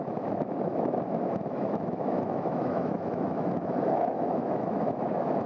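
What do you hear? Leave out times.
Steady rush of wind on the microphone while riding a Honda CBR250R motorcycle at speed, with the bike's engine and road noise underneath.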